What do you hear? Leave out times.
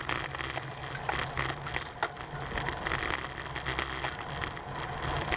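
Steady wind and road noise from a racing bicycle moving at race speed, rushing over the rider's camera microphone with a heavy low rumble.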